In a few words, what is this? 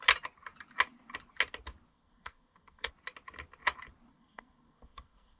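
hand tools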